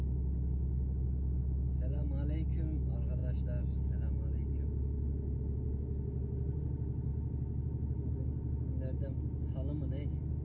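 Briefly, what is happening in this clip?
Lorry's diesel engine droning steadily inside the cab while on the move, with a voice talking now and then over it.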